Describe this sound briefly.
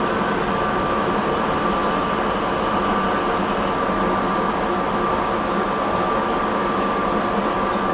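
Cab of a SEPTA Silverliner V electric multiple-unit train underway: a steady running hum with a constant high whine over the rumble of the car.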